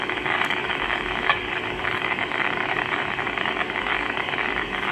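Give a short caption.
Receiver audio from a uSDR (CN-SDX) QRP transceiver tuned to the 40 m band in upper sideband.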